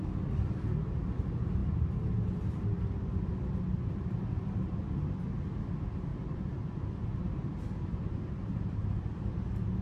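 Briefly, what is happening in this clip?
Inside a New Flyer Xcelsior XN40 natural-gas city bus under way: steady engine and road rumble.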